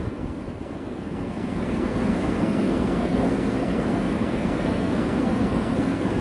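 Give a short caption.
Steady, loud machinery noise of a ship's engine room, with motor-driven pumps and other plant running, and a low, even drone.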